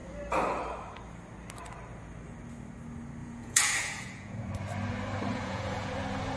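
Door sounds in a small tiled bathroom: a thump a little under half a second in, then a sharper, louder knock about three and a half seconds in. A steady low hum sets in just after the knock.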